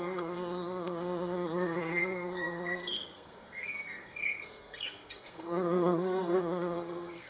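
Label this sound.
bumblebee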